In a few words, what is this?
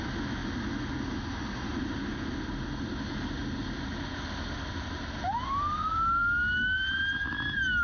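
siren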